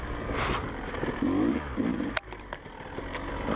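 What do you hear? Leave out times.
2017 Yamaha YZ250 two-stroke dirt bike engine revving up and down as it is ridden over rough trail, with short knocks and rattles from the bike.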